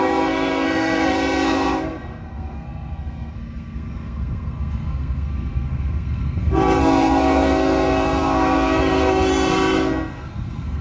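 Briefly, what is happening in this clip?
Locomotive horn sounding the grade-crossing signal of long, long, short, long blasts, each one a chord of several tones at once; the last blast is the longest. A low rumble of the moving train runs underneath.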